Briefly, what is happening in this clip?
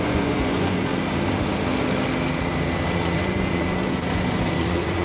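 Wright Stander ZK stand-on mower running at mowing speed with its blades engaged, cutting grass: a steady engine drone with a thin, steady high whine above it.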